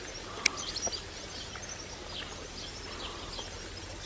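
Small birds chirping faintly and sparsely over a low, steady background rumble, with one sharp click about two thirds of a second in.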